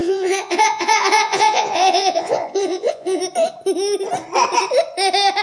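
A young child laughing in a long, unbroken run of high-pitched giggles.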